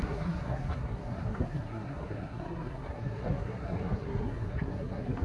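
Outdoor street ambience: a steady low rumble of road traffic, with a few faint scattered sounds over it.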